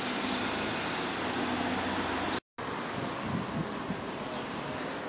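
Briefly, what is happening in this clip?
Street traffic noise.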